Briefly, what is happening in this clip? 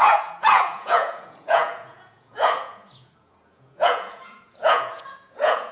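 Small terrier-type dog barking in short, sharp barks.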